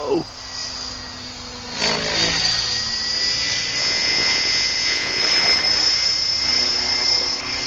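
Align T-Rex 600 RC helicopter flying high overhead: a steady high-pitched whine that swells about one and a half seconds in and holds.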